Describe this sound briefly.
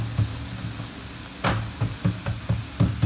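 A vegetable-stuffed msemen flatbread frying on a hot, oiled flat pan, with a steady sizzle and crackle. A few sharp knocks from handling the bread and pan are heard.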